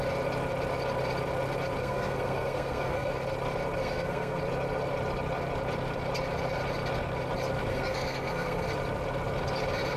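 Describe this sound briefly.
Polaris RZR XP 1000 side-by-side's twin-cylinder engine running steadily while driving.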